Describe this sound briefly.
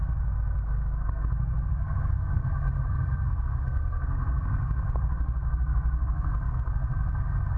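Single-engine light aircraft's engine and propeller running steadily in flight on final approach, a constant drone with a deep rumble.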